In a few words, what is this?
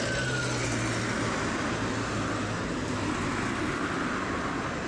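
siren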